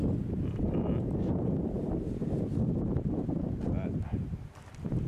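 Wind buffeting the camera's microphone: a dense low rumble that thins out about three and a half seconds in.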